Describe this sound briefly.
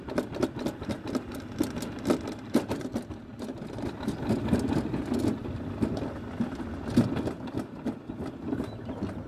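A summer toboggan sled running down a steel trough, its runners rumbling and rattling with many small clattering knocks.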